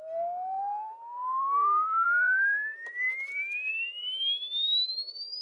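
Sine-wave test-tone frequency sweep played through a pair of Jensen CS315 three-way loudspeakers, a single pure tone climbing steadily from a mid pitch to a high whistle, for a frequency-response measurement.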